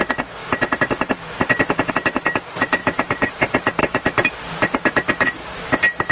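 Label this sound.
hammer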